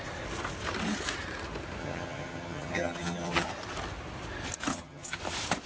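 A steady low rumble of room noise with brief background voices twice, and a few sharp clicks near the end from a cardboard toy box being handled.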